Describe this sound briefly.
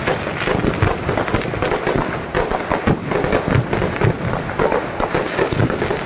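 Fireworks display: a dense, unbroken barrage of bangs and crackling as aerial shells burst and launch one after another.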